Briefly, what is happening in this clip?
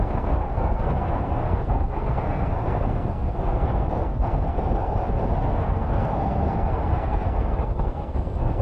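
Heavy wind noise on the microphone of a motorcycle camera at riding speed: a loud, steady rush.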